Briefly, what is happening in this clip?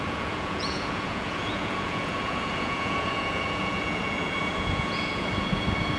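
Bombardier-built Adelaide Metro 4000-class electric train pulling into the platform and slowing to a stop.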